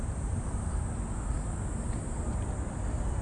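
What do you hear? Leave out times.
Road traffic going by.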